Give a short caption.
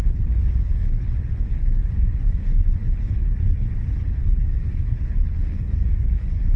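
Steady low rumble of the ro-ro ferry MV Armorique under way leaving port, heard from its open aft deck, with no distinct events.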